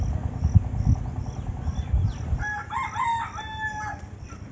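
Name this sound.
rooster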